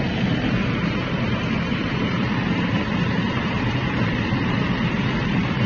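Tomatoes, fish and coriander sizzling in a wok while a wooden spatula stirs them, over a steady rushing noise.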